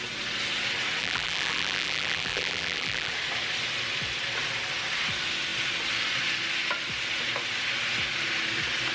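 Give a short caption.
Curry chicken frying in a pot, sizzling steadily while it is stirred with a spoon.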